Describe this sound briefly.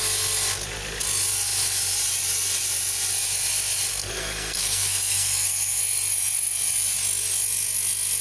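Craftsman bench grinder running with a steel blade held against its spinning wheel: a steady hiss of metal on the wheel over the motor's hum.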